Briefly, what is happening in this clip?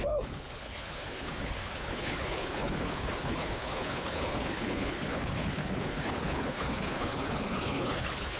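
Steady rush of a tall waterfall crashing onto rocks, with wind buffeting the microphone.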